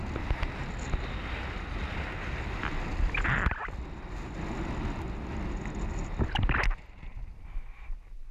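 Wind and water rushing past a kitefoiler's point-of-view camera as the board skims the sea, with two louder rushes of spray about three and a half and six and a half seconds in. After about seven seconds the hiss thins out, leaving a low wind rumble on the microphone.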